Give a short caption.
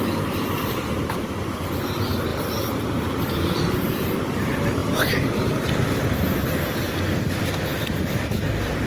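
Road traffic of cars and trucks passing close by on a busy road, a continuous rushing noise.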